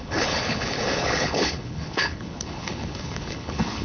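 Pepper seeds being sown onto potting soil in a plastic seedling tray: a rustle of seeds scattering, then a few sharp light clicks.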